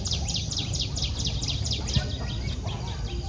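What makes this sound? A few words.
bird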